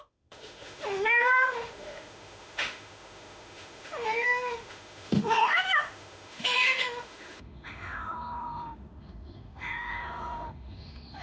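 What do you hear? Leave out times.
Domestic cats meowing.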